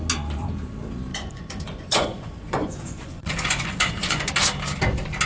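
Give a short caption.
Scattered metal clicks and knocks of steel bolts, nuts and frame members being handled and fitted together by hand while assembling a steel swing-bench frame.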